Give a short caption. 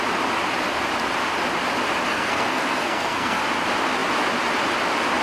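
Heavy rain falling steadily on foliage and grass: a dense, even hiss of drops.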